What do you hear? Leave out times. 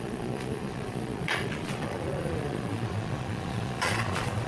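Cookware clatter: metal pans and utensils knocking against a stainless steel soup pot as browned meatballs are tipped in. Scattered single knocks.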